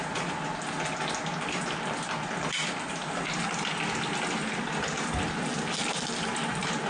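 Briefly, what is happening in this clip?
Tomato sauce simmering in a pan, a faint steady bubbling dotted with small pops and crackles.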